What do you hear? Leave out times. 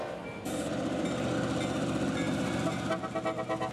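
Diesel locomotive air horns sounding long, chord-like blasts as freight trains pass, over engine rumble and rail noise. The sound changes abruptly several times as different trains' horns follow one another.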